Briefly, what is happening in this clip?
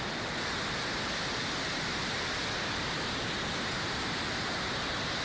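A swollen waterfall and its cascades: heavy, muddy water pouring over rock and churning in a steady, unbroken rush.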